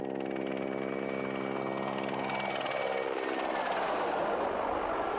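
Helicopter flying low and passing close overhead: a steady rotor buzz with a thin high turbine whine, giving way about two and a half seconds in to a loud rushing noise that swells and eases as it goes by.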